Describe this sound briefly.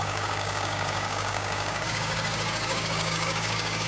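Diesel engines of heavy earthmoving equipment, a dump truck and an old crawler loader, running steadily.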